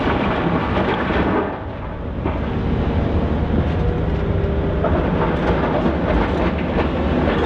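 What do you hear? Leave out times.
Volvo EC460BLC crawler excavator's diesel engine working under load, while its steel bucket scrapes and clatters through crushed rock.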